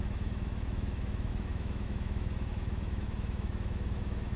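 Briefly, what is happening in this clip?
Road traffic at an intersection: a steady, loud low engine rumble, like a vehicle idling close by, as cars drive across in front.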